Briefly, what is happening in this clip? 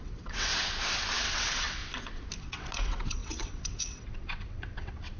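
Hands handling parts on an engine: plastic and metal parts clicking, knocking and rubbing.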